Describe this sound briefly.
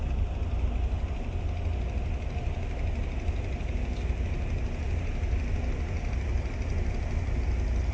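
Engine running steadily with a deep, continuous low rumble.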